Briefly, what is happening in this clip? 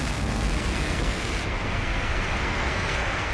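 A house collapsing after a dynamite blast: a steady rush of falling debris and dust with a deep rumble, shifting abruptly a few times.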